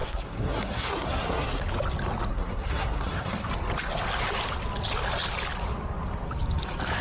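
Striped bass thrashing at the surface right beside the boat, its tail and body splashing the water in a run of short irregular splashes. A steady low rumble of wind on the microphone runs underneath.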